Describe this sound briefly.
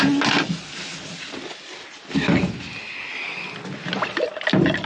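A few separate knocks and thuds of things being handled and set down on a hard surface.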